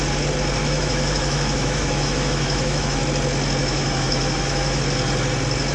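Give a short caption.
New Holland T4.75 tractor's diesel engine running steadily, heard from inside the cab, with a steady whine over the drone.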